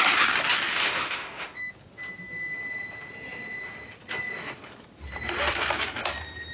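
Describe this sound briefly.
A radio-controlled Traxxas Rustler's brushed Titan 12-turn electric motor and drivetrain whining under throttle. It comes in several louder surges as the car is driven, with a steady high-pitched whine between them.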